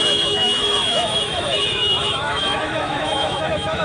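Dense crowd shouting and cheering, many voices at once, with a shrill high steady tone that comes and goes over it.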